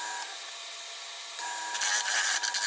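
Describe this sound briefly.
Wood lathe running with a turning tool cutting the outside of the spinning bowl blank, a scraping hiss of wood coming off in spells.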